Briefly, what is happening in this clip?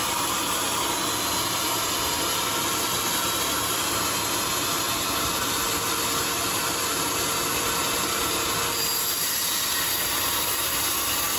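Large sawmill band saw running steadily.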